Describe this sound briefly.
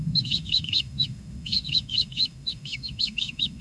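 Kingfisher nestlings in a burrow nest giving begging calls.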